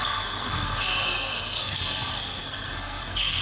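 Full-court basketball game on a hardwood gym floor: the ball bouncing and sneakers squeaking in several short, high-pitched squeals.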